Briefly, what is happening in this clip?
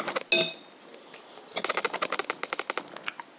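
A person eating close to the microphone.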